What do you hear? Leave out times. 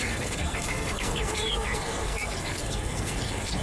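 Many short, high bird chirps over a faint background of insect ticking.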